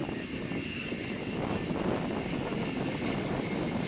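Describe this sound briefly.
Lockheed F-104 Starfighter's J79 turbojet running on the runway: a steady loud jet rush with a thin high whine on top.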